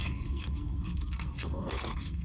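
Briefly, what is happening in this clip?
Trading cards being handled and slid off one another as a pack is flipped through.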